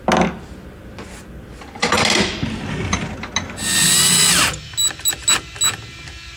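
Cordless drill driving screws into a brass hinge in short bursts. A loud rattling burst is followed by a run of about a second whose pitch falls as it stops, then a few sharp clicks.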